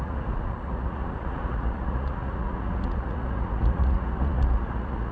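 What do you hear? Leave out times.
A car driving, heard from inside the cabin: steady low rumble of engine and tyres on the road, with a few brief low thumps along the way.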